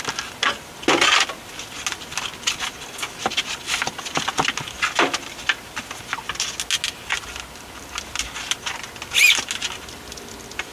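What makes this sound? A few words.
screws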